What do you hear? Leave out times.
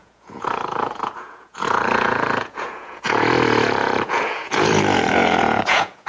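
Gorilla vocalizations.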